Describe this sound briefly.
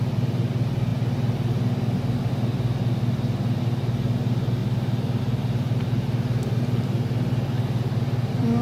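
Steady low background hum, like a motor or fan running, with no other distinct sound.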